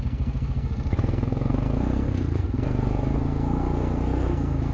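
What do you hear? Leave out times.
ATV engine running steadily while riding a trail, with the engine note shifting slightly as the throttle changes.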